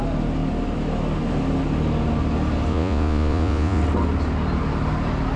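City street traffic, with a vehicle engine running close by in a steady low hum.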